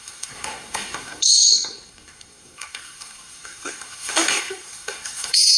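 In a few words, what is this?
lovebird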